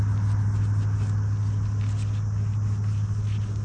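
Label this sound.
motor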